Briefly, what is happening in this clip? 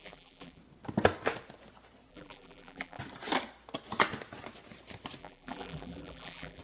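Foil wrappers of 2020 Panini Select baseball card packs crinkling in irregular bursts, with short quiet gaps, as the packs are handled and stacked on a table.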